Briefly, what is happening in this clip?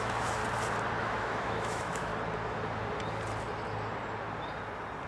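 Outdoor background.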